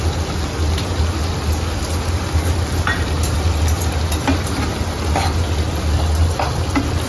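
Chhole (chickpea curry) simmering and sizzling in a pan, with a steady low hum underneath. In the second half a steel ladle clinks against the pan four or five times as the curry is stirred.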